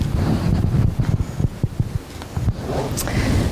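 Microphone handling noise: irregular low thumps and rustling, like a microphone rubbing against clothing, with no speech.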